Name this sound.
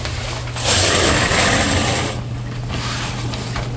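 shower curtain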